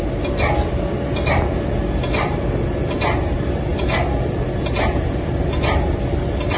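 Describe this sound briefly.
Vertical CNC wheel-cutting lathe running with an alloy wheel turning under its tool.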